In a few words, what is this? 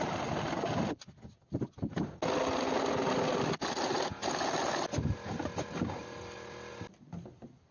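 power tool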